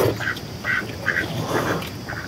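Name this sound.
animal calls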